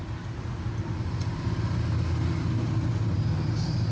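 Steady low rumble of a running motor-vehicle engine, growing a little louder.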